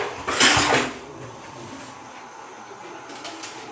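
Two short scraping or rustling noises of handling at the pot in the first second, then a low steady hiss of the gas burner running on a medium flame under the pot.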